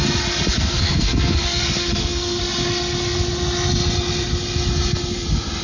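Freewing F-18's twin 90mm electric ducted fans heard in flight at a distance, a steady whine, with wind gusting on the microphone.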